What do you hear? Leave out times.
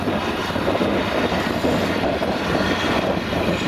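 Tractor engine running steadily under load while it mows grass with a mounted mower, a continuous drone.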